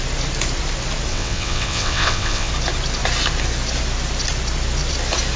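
Washi tape being handled on a paper planner page: faint scattered ticks and rustles, then a louder crackling near the end as the tape is pulled.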